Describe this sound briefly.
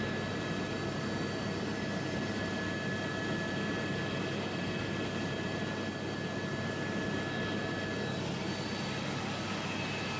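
Helicopter in flight heard from inside the cabin: steady, loud rotor and engine noise with a constant high whine over it.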